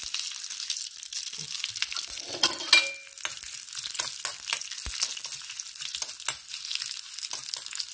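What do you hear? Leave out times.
Mustard seeds and dried red chillies sizzling and popping in hot ghee in an iron kadai, a ghee tempering.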